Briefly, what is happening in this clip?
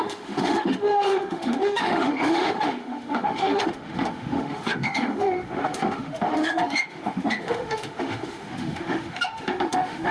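Horse-drawn packer roller rolling over tilled soil.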